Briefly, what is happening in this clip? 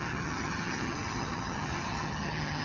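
OH-58 (military Bell 206) helicopter hovering low and settling onto a truck's platform.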